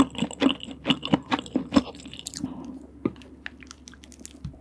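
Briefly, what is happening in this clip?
Close-miked wet chewing of rose tteokbokki, chewy rice cakes and glass noodles in a thick creamy sauce, with quick sticky mouth clicks in rapid succession.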